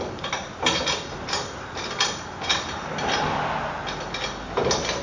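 Irregular mechanical clicks and light knocks from the front steering of a classic Mini as the bare hub and brake disc are turned on a modified steering knuckle.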